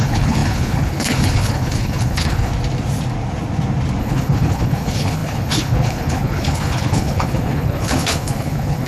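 London double-decker bus driving, heard from the upper deck: a steady low rumble of engine and road noise, with a few short rattles and clicks from the bodywork.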